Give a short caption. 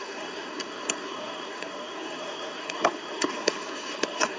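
Steady electrical hum and whine of a Class 450 Desiro electric multiple unit standing at the platform, a few fixed tones and no rising pitch.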